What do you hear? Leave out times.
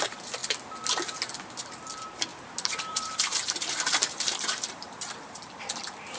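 Water splashing and sloshing as a box of live loaches and their water is tipped into a shallow muddy pool.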